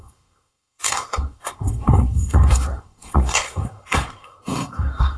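Irregular clicks, taps and low knocks of hand work on a Husqvarna 455 Rancher chainsaw, starting about a second in: the freshly gapped spark plug being fitted and tightened with a plug wrench.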